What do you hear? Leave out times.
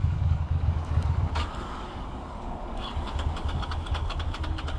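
2006 Ducati Monster 620's air-cooled L-twin, stalled in traffic and slow to restart.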